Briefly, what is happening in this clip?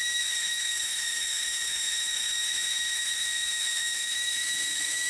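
Hightex S700 hot air welding machine running while welding a fabric strip: a steady high whine with a hiss of blown hot air.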